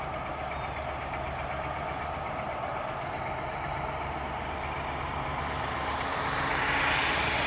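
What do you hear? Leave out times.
Steady distant drone of a diesel locomotive as the train approaches slowly.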